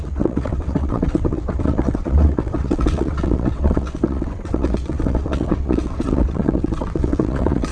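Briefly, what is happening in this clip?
A wheeled garbage can being pulled along a dirt and gravel driveway, its wheels rattling and crunching in a steady, loud clatter, with footsteps.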